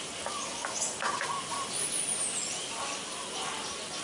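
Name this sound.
birds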